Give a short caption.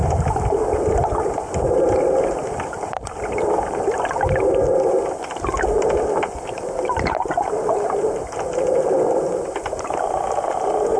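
Muffled water sound picked up by a camera moving underwater.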